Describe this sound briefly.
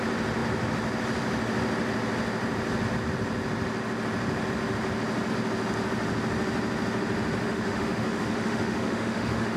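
A diesel-electric locomotive's engine runs steadily as it hauls a train of passenger coaches away, a constant drone with a steady low hum.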